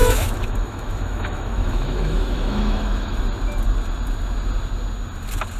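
A short car-horn honk, about half a second long, right at the start. After it comes the steady low rumble of the car's engine and road noise heard inside the cabin.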